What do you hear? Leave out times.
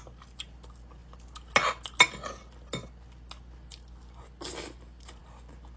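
A metal fork and spoon clinking and scraping against a plate while eating, in scattered sharp clinks.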